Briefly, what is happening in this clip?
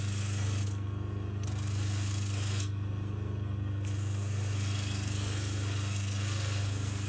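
Baldor bench motor running steadily with sandpaper on its shaft, a steel gun frame pressed against it to sand off deep rust: a constant motor hum under a rough sanding hiss.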